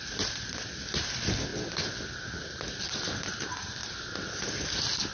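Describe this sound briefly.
Small campfire crackling, with irregular sharp pops and snaps over a faint hiss.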